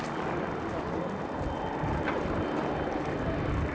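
Outdoor street ambience: a steady, uneven rumbling noise with no clear voices, and one faint short sound about two seconds in.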